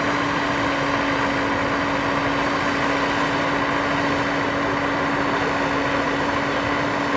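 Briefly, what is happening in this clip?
JCB 3DX backhoe loader's diesel engine running steadily as the backhoe digs, with a constant hum and a few faint knocks.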